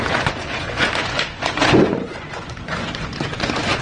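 Plastic wrapping crinkling and crackling as hands pull it off a new flywheel, with a dull knock about two seconds in.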